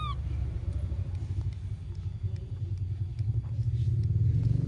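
Steady low motor rumble with a fine, rapid pulsing. A single short, high chirp sounds right at the start.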